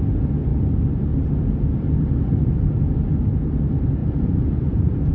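Steady low rumble of road noise inside a moving car's cabin, tyres and engine at highway driving speed.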